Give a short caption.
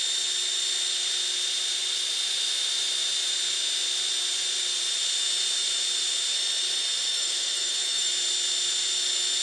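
Cordless drill running steadily at speed, spinning a workpiece in its chuck while it is polished with steel wool.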